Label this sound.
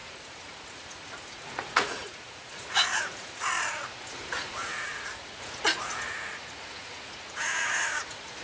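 crow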